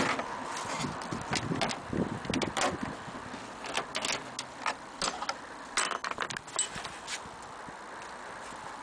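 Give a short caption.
Irregular clicks, knocks and light rattles of a vintage portable typewriter's carrying case being handled and turned over, coming in clusters.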